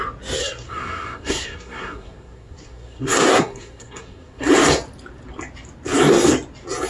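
A person slurping thick udon noodles. There are four loud, short slurps from about three seconds in, with only softer sounds before them.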